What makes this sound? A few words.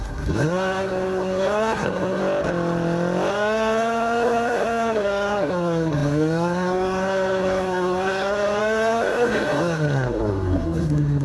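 race car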